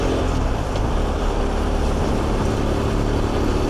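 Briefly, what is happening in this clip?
BMW F800's parallel-twin engine running under way through slow city traffic, its revs rising and falling as the rider accelerates and eases off between cars, over a steady low road and wind rumble.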